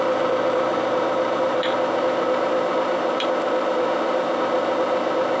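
Steady machine hum with several fixed tones. Two light metal clicks come about one and a half and three seconds in, as a small part is handled on the end of a moped clutch assembly's shaft.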